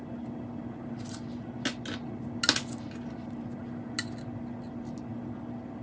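Small chunks of blended fire glass clinking against each other as they are picked from a pile, a few light, sharp clicks spread over several seconds with a small cluster in the middle, over a steady low hum.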